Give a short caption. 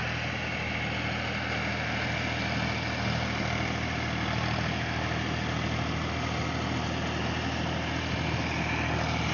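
Sonalika DI 745 III tractor's diesel engine running steadily under load as it drives a rotavator through a flooded paddy field, with the rotavator churning and splashing the water. The sound grows gradually louder as the tractor comes closer.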